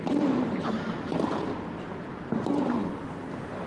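Tennis rally on grass: racquet strings striking the ball three times, sharp hits roughly a second and a quarter apart.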